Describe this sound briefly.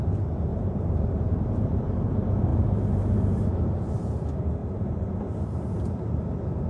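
Heavy truck's diesel engine running steadily under way with road noise, heard from inside the cab.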